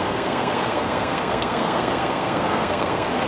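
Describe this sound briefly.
Steady hiss-like noise with no distinct sounds.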